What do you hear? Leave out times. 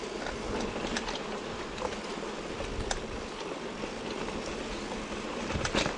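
Mountain bike riding over a grassy track: a steady rush of tyres rolling through grass and wind on the microphone, with scattered short ticks and rattles from the bike jolting over the rough ground.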